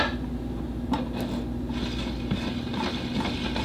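Flowserve Durco Mark 3 pump impeller being fitted onto its shaft: a sharp knock just after the start, a few light clicks, then from about halfway a soft scraping rub as the impeller is turned onto the shaft threads.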